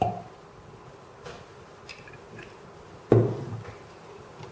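A bottle of chili sauce squeezed out over a bowl. There are a few soft knocks and clicks, and one louder thump a little over three seconds in.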